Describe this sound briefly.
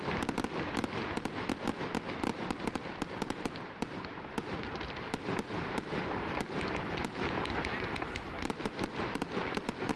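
Fireworks display, shells and comets being fired up and bursting in rapid succession.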